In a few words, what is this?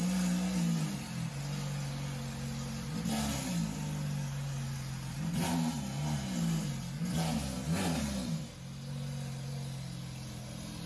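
car exhaust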